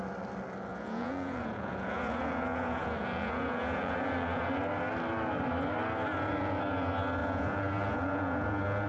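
Several Super E runabout racing boats' outboard engines running flat out together, their pitches wavering up and down. The sound grows louder about one and a half seconds in.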